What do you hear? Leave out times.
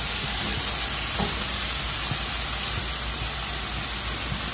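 Lobster meat frying in oil in a nonstick pan: a steady sizzle with a few faint pops.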